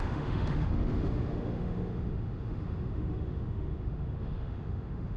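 Steady low rumble of outdoor background noise, with a few faint clicks in the first second.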